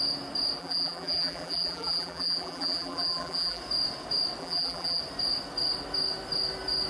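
A cricket chirping in a steady rhythm, about three to four high chirps a second, over a low background rumble.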